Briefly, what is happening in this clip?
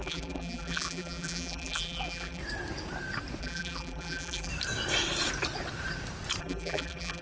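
Grilled crayfish shell cracking and snapping as it is peeled apart by hand, with chewing: sharp irregular cracks.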